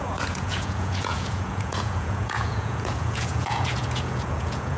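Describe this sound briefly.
Pickleball rally.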